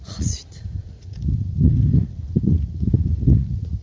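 Horse trotting on arena sand: muffled, irregular low thuds of hooves with some rumble, and a short hiss about half a second in.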